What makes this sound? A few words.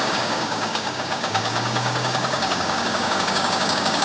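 car engine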